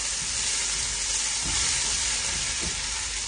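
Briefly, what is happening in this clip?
Diced bell peppers frying in hot oil with onion and garlic in a non-stick pan, a steady sizzle as they go in and are stirred.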